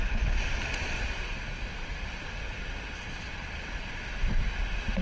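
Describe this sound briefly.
Steady wash of ocean surf with wind rumbling on the camera's microphone.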